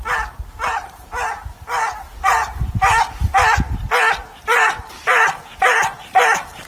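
A small dog barking over and over, about two barks a second, the barks growing louder and stopping near the end.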